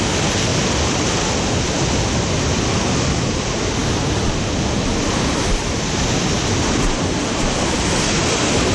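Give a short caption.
Ocean surf breaking and washing over rocks, a loud, steady rush of noise, with wind on the microphone.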